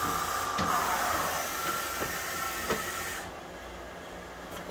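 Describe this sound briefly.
Shizuoka Millmaster B-12V650 vertical machining center running.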